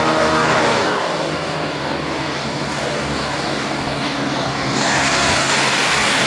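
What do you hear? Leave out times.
Powered parachute's engine and propeller droning as it flies past.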